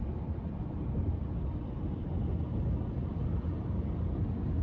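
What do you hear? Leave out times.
Steady low road rumble of a moving car heard from inside the cabin: tyre and engine noise at cruising speed.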